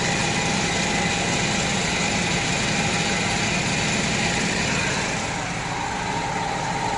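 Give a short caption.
Engine-driven, jacked-up right front wheel of a 2010 Chevy Malibu spinning in the air with the engine running. The hub gives a steady noise that the owner suspects is a worn wheel bearing.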